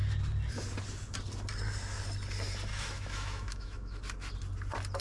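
Scattered small plastic clicks and snaps as the ignition coils and their connectors on a BMW N54 twin-turbo straight-six are pulled loose by hand, with one sharper click near the end. A steady low hum runs underneath.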